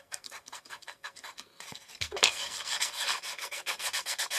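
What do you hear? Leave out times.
600-grit wet-and-dry sandpaper wet-sanding a filler-primed plastic model boat hull in rapid back-and-forth strokes.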